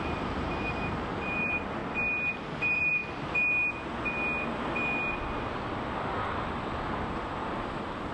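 Vehicle reversing alarm beeping at an even pace, about three beeps every two seconds, growing louder and then fading out about five and a half seconds in, over a steady background rumble and hiss.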